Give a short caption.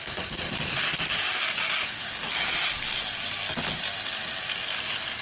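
K'nex ball machine running: a steady motor whir, broken again and again by loud clattering as balls roll and drop through the plastic pieces.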